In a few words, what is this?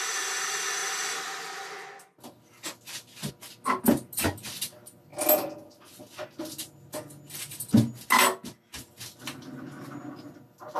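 lathe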